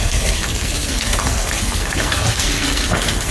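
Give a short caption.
Fountain water trickling and splashing steadily into a garden pond, with faint voices in the background.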